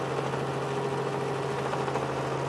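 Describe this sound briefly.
Helicopter rotor and engine heard from inside the cabin on descent.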